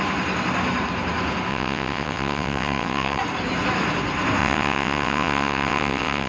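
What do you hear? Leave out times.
Cabin sound of an Ashok Leyland MSRTC bus: the diesel engine running, with voices in the background.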